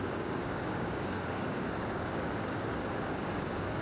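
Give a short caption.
Jet airliners taxiing, among them an Embraer E190AR: steady turbofan engine noise, an even rumble and hiss that hardly changes.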